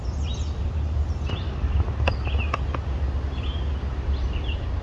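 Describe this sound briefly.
Birds chirping.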